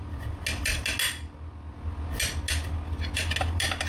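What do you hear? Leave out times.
Kitchen knife slicing carrots on a ceramic plate: a string of sharp, irregular clicks as the blade cuts through and taps the plate.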